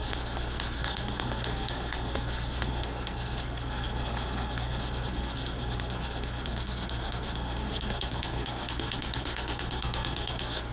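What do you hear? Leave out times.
Sandpaper rubbed by hand over a carved Japanese red oak (akagashi) shift knob: fast, dense scratching strokes while the wood is sanded smooth.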